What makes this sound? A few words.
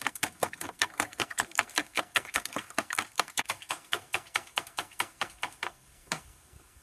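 spoon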